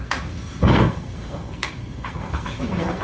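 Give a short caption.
Light handling noises.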